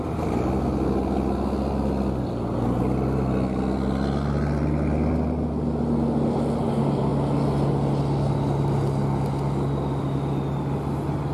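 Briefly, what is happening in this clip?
Double-stack intermodal freight train's well cars rolling along the track: a steady, loud low rumble with low humming tones that shift in pitch.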